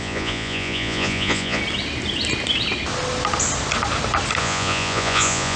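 Outdoor ambience: a bird singing a series of short chirps that step upward in pitch during the first half, then a few sharp clicks over a steady background hiss.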